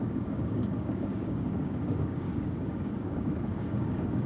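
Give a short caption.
Steady road noise inside a car's cabin at freeway speed: low tyre and engine hum.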